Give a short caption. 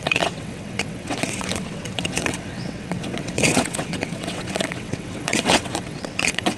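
Knife blade scraping and chipping bark and wood from a durian tree's trunk in irregular strokes, with a few sharper snaps. The blade is cutting open the tunnel of a trunk-boring grub.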